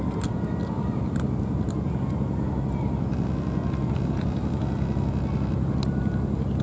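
A cat eating food from a plastic tray, its chewing heard as faint scattered clicks over a steady low hum.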